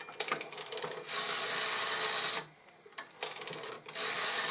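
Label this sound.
rotary dial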